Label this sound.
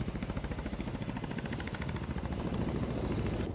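machine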